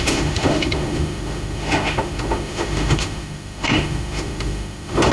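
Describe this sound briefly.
Light clicks and taps of hard plastic parts of a coffee machine's grinder unit being handled and pressed into place, irregular and scattered.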